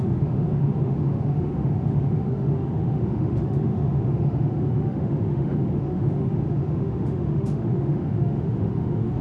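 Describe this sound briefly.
Steady rumble of a Boeing 787-9's engines and rushing air heard from inside the passenger cabin.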